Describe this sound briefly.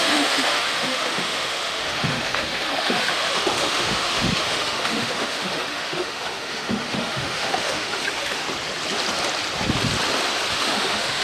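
Steady rush of wind and choppy lake water washing at the shore.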